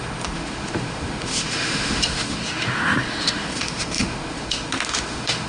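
Carving knife cutting into a small wooden block: faint scattered clicks and short scrapes as the blade slices off shavings, more of them in the second half.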